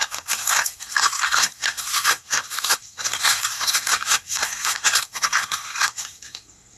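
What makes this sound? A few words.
slime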